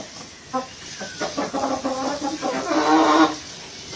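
Hens clucking in a series of short calls, then a louder, longer call about three seconds in.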